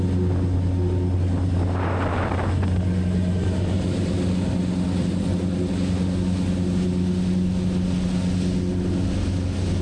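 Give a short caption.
Fishing boat's engine running steadily, a deep even drone.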